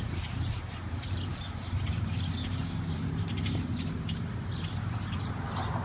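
Birds chirping in short, repeated high calls over a low, steady engine hum.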